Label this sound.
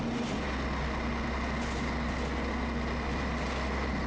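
bus engine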